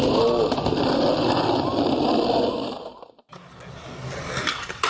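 A loud, dense noise with voices in it that cuts off abruptly about three seconds in. After a brief silence comes skateboard rolling, with several sharp clacks of the board near the end.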